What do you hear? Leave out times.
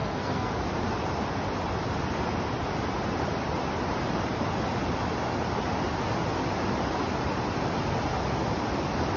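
A river in flood after heavy rain, overflowing its banks and pouring over rapids: a steady, loud rush of water.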